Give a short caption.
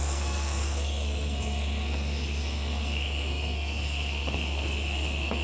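Table saw running steadily, its blade crosscutting the tenon shoulders on a pine rail carried on a panel-cutter sled. The motor hum stays even.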